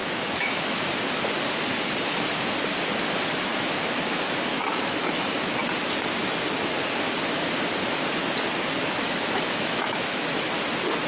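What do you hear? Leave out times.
Steady rushing of distant falling water from Mossbrae Falls, with a few faint scattered clicks.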